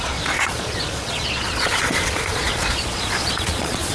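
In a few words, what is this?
outdoor ambience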